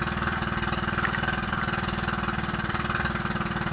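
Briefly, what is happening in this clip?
Outrigger fishing boat's engine running steadily at an even speed, with a few faint knocks over it.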